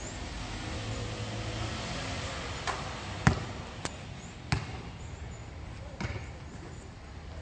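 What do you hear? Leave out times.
Basketball bouncing on a hard court floor and shots hitting the hoop.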